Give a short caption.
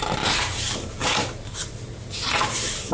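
Pages of a paperback picture book being opened and turned by hand: a series of short, faint paper rustles and brushes, spread irregularly, over a low steady hum.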